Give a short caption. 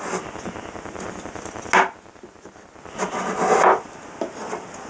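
Wooden column staves and thin splines being handled and slid together dry.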